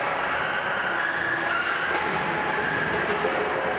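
Combat robots' electric drive and weapon motors whirring, a steady din with a faint high whine that drifts slightly in pitch.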